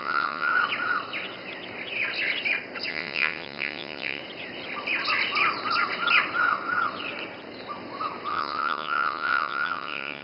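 Birds chirping in the background: one bird's short trill, repeated three times, with scattered higher chirps between.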